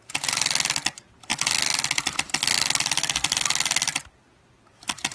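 A playing card held by a clothespin on a bicycle frame, flapping against the spokes of the spinning rear wheel: a fast run of clicks, in two bursts, the second longer, then a few slower clicks near the end as the wheel slows. It is the card-in-the-spokes trick meant to make the bike sound like a motorcycle.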